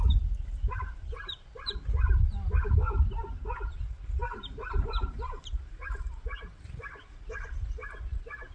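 An animal giving short, pitched calls over and over, about two or three a second, over a low rumble.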